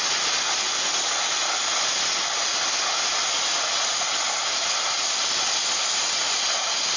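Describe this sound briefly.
Tenya Cut 50 air plasma cutter cutting metal: the arc and compressed air blowing through the torch make a loud, steady hiss that starts abruptly.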